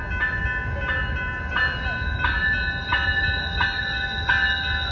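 Railroad grade-crossing warning bell ringing in an even beat, about three strikes every two seconds, over the low rumble of a train on the line.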